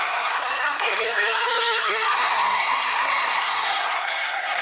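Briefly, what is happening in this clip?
A live audience cheering, whooping and shouting over one another.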